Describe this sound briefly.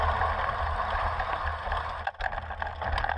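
Mountain bike riding over a rocky dirt trail, heard from a handlebar-mounted camera: steady tyre noise on gravel with many small clicks and rattles from the bike, over a low rumble.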